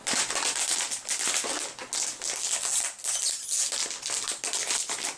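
Plastic snack packet crinkling and crackling rapidly as it is handled and pulled open by hand.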